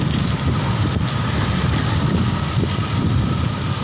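Wind buffeting the microphone of a phone carried on a moving bicycle: a steady, loud, fluttering low rumble.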